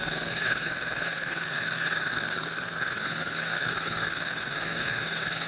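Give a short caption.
Waterlase dental laser working on a child's molar.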